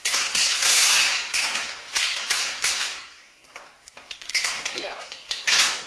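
Mechanical signal-box lever frame being worked: sharp metallic clicks and clanks of the levers and their catch handles, with a loud metallic clatter for about a second near the start and scattered knocks after it.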